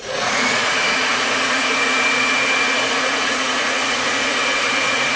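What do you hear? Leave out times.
Hand-held hair dryer blowing hot air onto hair held up at the crown.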